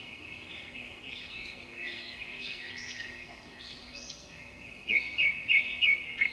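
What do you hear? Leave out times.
Birds singing outdoors.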